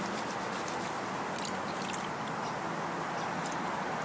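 Water sloshing and washing in a plastic gold pan as it is swirled and dipped in a tub, with faint gritty clicks of gravel and sand moving over the pan's riffles.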